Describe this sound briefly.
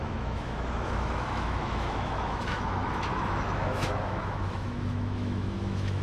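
Street traffic: vehicles passing one after another, swelling and fading over a steady low engine hum.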